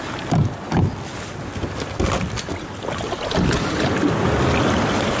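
Four sharp knocks of gear being handled and set down on a Hobie Outback kayak's plastic deck, the first two close together, over steady wind and surf noise.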